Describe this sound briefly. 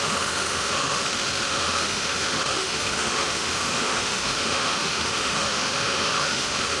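Race power boat's engine running at a steady pitch while under way, with a dense rush of wind and water noise over it.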